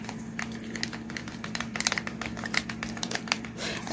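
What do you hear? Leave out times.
Acrylic pouring medium being stirred into wetted pigment in a small plastic cup: faint, irregular clicks and scrapes of the stirring stick against the cup, with rustling of nitrile gloves, over a steady low hum.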